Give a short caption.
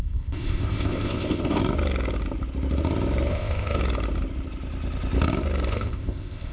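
Honda CTX700N's parallel-twin engine through a Radiant Cycles Shorty GP slip-on exhaust while riding, its pitch rising and falling several times as the revs climb and drop.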